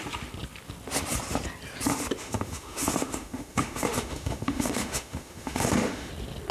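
A plastic food container with a snap-on lid being handled and worked open: irregular plastic clicks and rattles, ending in a sharp snap.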